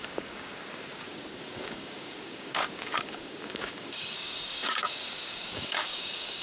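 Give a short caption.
Garden hoe chopping into soil.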